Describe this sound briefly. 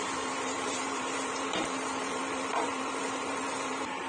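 Induction cooktop humming steadily under a faint hiss while grated carrots cook in a nonstick frying pan.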